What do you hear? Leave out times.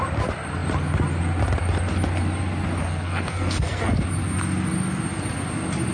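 A steady low motor hum, like a running engine.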